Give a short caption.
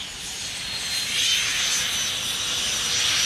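Jet engine mounted on the back of a semi truck, running as the truck rolls slowly past.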